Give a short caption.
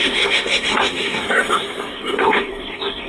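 A flock of chickens clucking and chattering excitedly as they feed on freshly scattered mealworms, a dense run of short high calls with scattered sharp clicks. One sharp knock stands out late on.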